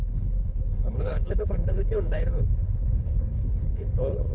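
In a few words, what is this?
car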